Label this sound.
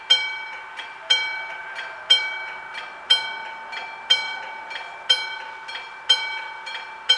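crossing bell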